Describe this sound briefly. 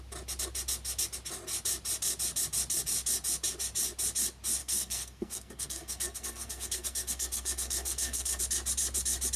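Felt-tip marker scratching on paper in rapid colouring strokes, with a few short pauses.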